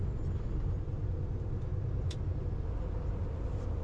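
Steady low rumble of a Peterbilt semi-truck's diesel engine and road noise, heard from inside the cab, with a single faint click a little past halfway.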